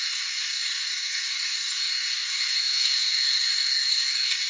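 Takisawa metal lathe running with its chuck spinning steadily, a steady high whine over hiss.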